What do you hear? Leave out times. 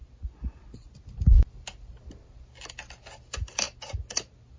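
Handling noises of a small humidifier part.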